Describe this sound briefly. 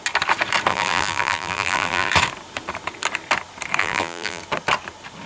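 Plastic model railway coaches being handled and set onto the track: a run of irregular light clicks and clatters as wheels and couplings knock against the rails, with a few short scraping, rustling stretches.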